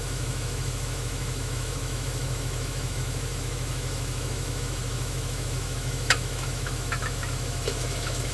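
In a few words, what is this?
liquid pouring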